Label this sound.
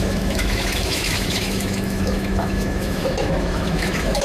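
water tap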